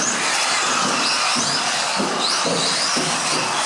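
Several small electric off-road RC buggies racing, their motors and drivetrains whining in a steady mix, with repeated rising whines as individual cars accelerate.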